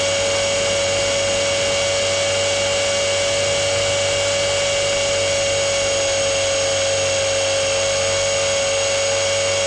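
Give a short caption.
Very loud, steady high whine of a model aircraft's motor and propeller heard from the onboard camera.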